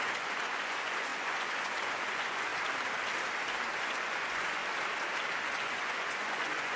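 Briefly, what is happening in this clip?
Concert audience applauding steadily.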